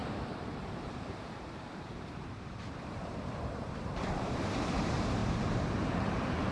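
Ocean surf breaking and washing up a sand beach, with wind rumbling on the microphone. The wash swells louder from about halfway through.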